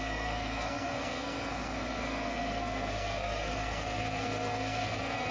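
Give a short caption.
JCB tracked excavator's diesel engine running steadily under digging load, a continuous low hum with steady engine tones.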